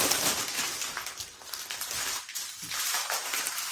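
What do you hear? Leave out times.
Plastic packaging crinkling and rustling: a clear plastic bag of diamond painting drills being opened and the strips of small plastic drill bags inside pulled out and handled, in uneven surges.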